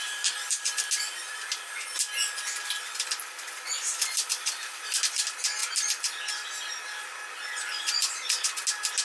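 Kitchen knife slicing cucumber into strips on a plastic cutting board: quick runs of light taps as the blade meets the board, in several bursts with short pauses between.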